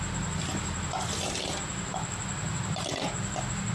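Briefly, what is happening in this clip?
Hand mixing and kneading flour into ghee and sugar in a steel plate: soft rubbing and squishing of the dough, with scattered short clicks and taps against the metal.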